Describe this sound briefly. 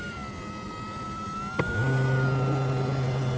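Electric motors of a car's power rear seat and leg rest running as the seat adjusts, a steady motor hum.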